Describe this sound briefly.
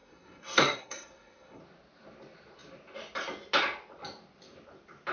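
Irregular metallic clinks and clanks of steel tool pieces knocking together as a U-joint removal press is handled and fitted to a driveshaft U-joint.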